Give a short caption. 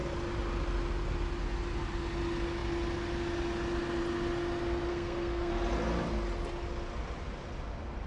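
Town street traffic.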